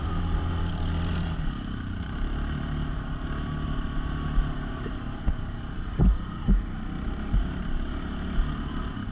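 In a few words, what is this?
ATV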